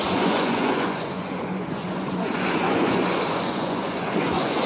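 Small sea waves washing up onto a sandy beach, the surf swelling and easing, with wind on the microphone.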